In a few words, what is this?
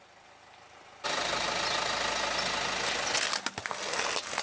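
plastic toy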